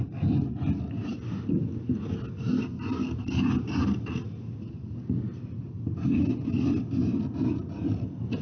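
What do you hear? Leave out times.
Black pencil scribbling on paper in quick, irregular scratchy strokes.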